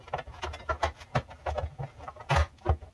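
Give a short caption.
Refrigerator's plastic top cover being worked and snapped into place by hand: scattered light clicks and taps.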